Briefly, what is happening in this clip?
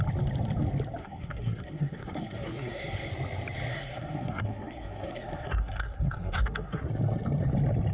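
Scuba diver breathing through a regulator underwater.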